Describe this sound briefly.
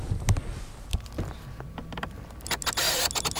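Cordless drill/driver running in short bursts, backing screws out of a boat's console panel, with clicks and rattles from the screws and the panel between runs.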